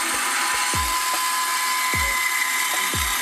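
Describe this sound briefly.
Homemade metal-cutting band saw, its blade running dry through a square steel tube with a steady rasping hiss. Repeated low thumps sound underneath.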